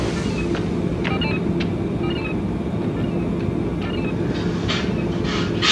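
A low, steady rumbling drone with a faint hum, broken by a few scattered clicks and, near the end, short bursts of hiss.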